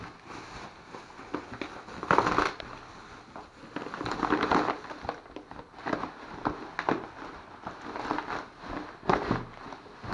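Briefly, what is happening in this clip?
Bubble wrap and a plastic bag crinkling and crackling as they are pulled off a crash bar: an irregular rustle with several sharper, louder crackles.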